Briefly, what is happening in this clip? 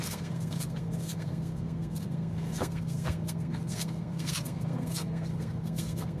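A knife scraping and catching on a hard yellow onion as it is peeled, with the dry papery skin crackling and rustling as it comes away, in irregular short scratches. A steady low hum runs underneath.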